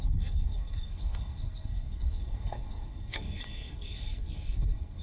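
Wind buffeting the microphone in an uneven low rumble, with scattered faint bird chirps and a single sharp click about three seconds in.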